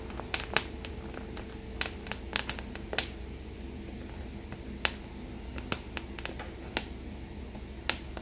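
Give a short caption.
Poblano pepper skin crackling and popping in irregular sharp clicks as it blisters and chars over an open gas burner flame, over the burner's steady low rush.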